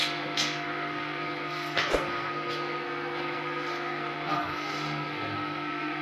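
A steady machine hum made of several held tones, with one sharp knock about two seconds in.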